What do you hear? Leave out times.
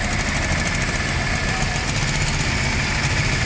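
Small engine of a three-wheeled cargo auto-rickshaw running steadily at low speed, a low even throb.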